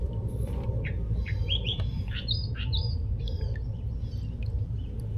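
Small bird chirping: a quick run of short, high chirps in the middle, over a low steady rumble.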